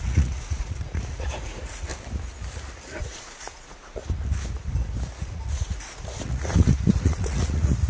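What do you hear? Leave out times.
Footsteps and rustling through grass.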